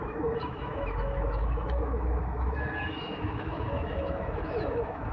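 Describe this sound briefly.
Birds calling: scattered short, thin chirps and whistled notes over a steady background hiss.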